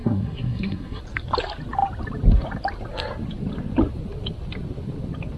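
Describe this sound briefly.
Water sounds from canoe paddling: the paddle dipping and pulling through the water, with water dripping and trickling off the blade and gurgling along the hull in small scattered splashes.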